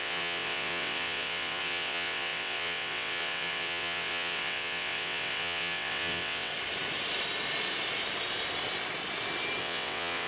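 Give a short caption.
Eurocopter EC135 air ambulance helicopter running on the ground before lift-off: a steady turbine whine and rotor noise.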